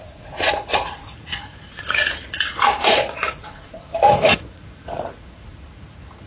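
Hard plastic pumpkin-shaped container being handled and opened over a glass bowl: scattered clicks and knocks, the sharpest about two and a half and four seconds in.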